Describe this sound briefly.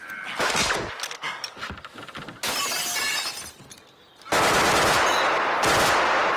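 Film gunfight: rapid, near-continuous bursts of automatic gunfire from machine guns and submachine guns.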